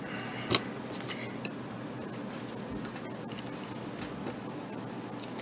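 A few light clicks and taps over faint steady background hiss, the loudest just under a second in, from a small circuit board and a soldering iron being handled and set in place.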